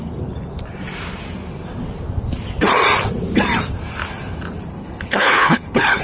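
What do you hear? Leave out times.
A man coughing through a face mask into his gloved hand.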